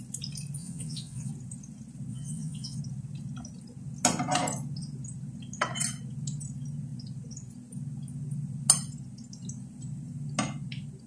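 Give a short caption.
Metal utensils, a slotted spatula and a fork, clinking and scraping against a frying pan and a ceramic plate as fried chicken pieces are lifted out and set down.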